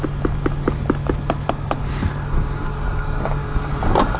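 Petrol pump running with a steady low hum and quick, regular clicking, about six or seven clicks a second. About four seconds in the hum stops and the fuel nozzle clunks as it is hung back on the pump.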